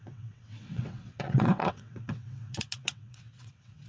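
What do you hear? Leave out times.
Steel handcuffs handled in gloved hands: scattered metallic clicks and jangles.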